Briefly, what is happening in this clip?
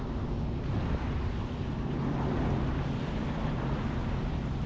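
Sea-Doo GTX 230 personal watercraft engine running steadily with a low, even hum, over the rush of water and wind on the microphone.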